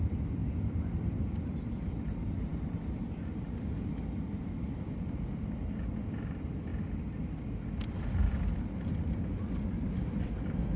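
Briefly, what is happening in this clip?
Airliner cabin noise during an Airbus A320-232 landing: a steady low rumble of airflow and its IAE V2500 engines.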